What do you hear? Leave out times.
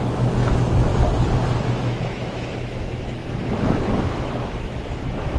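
Water rushing and splashing along a sailboat's hull as it moves under way, with wind buffeting the microphone.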